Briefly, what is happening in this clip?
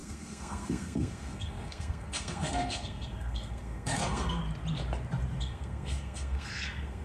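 A cat meowing.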